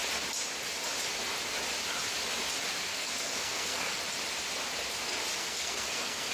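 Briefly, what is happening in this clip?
Hail pelting the paving, gravel and roof in a dense, steady hiss of small impacts with scattered sharper ticks.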